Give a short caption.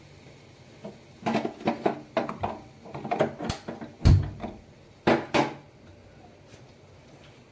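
Clanks and knocks of utensils against a kadhai.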